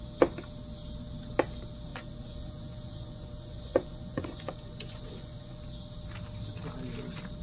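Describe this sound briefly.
A steady outdoor chorus of insects, with scattered sharp clicks and knocks from hands and parts at an Evinrude outboard's fuel filter as it is taken off and swapped.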